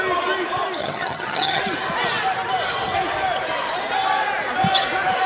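Court sound of a basketball game: a ball being dribbled on the hardwood floor amid many short sneaker squeaks, with faint players' voices calling out.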